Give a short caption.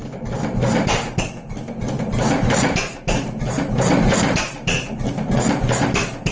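A 6 hp Cérès M1K series 2 single-cylinder stationary engine of about 1924 running: a fast, even mechanical clatter.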